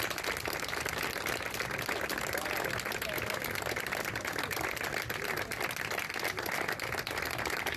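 Audience applauding: dense, steady clapping with voices over it.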